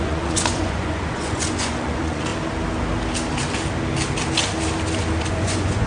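Clear plastic sheeting and plastic strapping crinkling and rustling in short, irregular crackles as a kitten paws and pounces on them, over a steady low hum.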